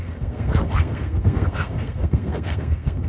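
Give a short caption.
Wind buffeting a microphone as a steady low rumble.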